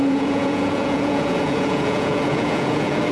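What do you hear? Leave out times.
Rhaetian Railway Ge 6/6 II electric locomotive heard from the car coupled behind it, its traction motors whining and slowly rising in pitch as the train gathers speed, over the running rumble of wheels on rail.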